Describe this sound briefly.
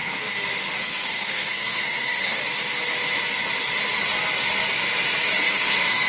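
Sawmill band saw running and cutting lengthwise through a timber plank fed by hand, a steady high-pitched whine with hiss.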